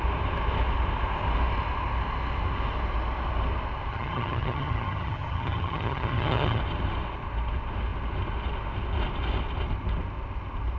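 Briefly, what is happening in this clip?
Motorcycle riding noise: engine and a deep wind rumble on the microphone while moving in city traffic.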